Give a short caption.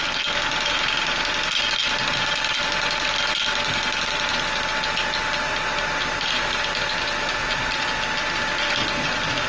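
Stepper motors of a mini drawing laser projector clicking and rattling rapidly as they jerk the scanning mirrors through the patterns, over a steady high whine.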